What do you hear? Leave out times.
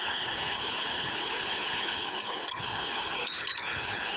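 Loud, steady mechanical noise of a large engine or heavy machinery running.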